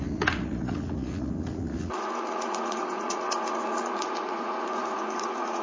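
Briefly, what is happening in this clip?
Light clicks and ticks of a Phillips screwdriver and hands working on the plastic battery pack of a Dyson V8 stick vacuum, a run of small irregular taps.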